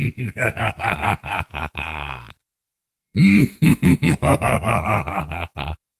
Okay, this man really likes to see you suffer. He dips his chip twice!